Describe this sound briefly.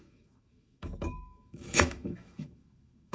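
Kitchen knife cutting through raw carrots and knocking on a cutting board.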